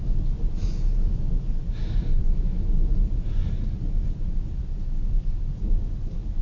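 Thunderstorm: a low, continuous rumble of thunder under rain, with a few short hissing swells about a half, one and a half and three seconds in.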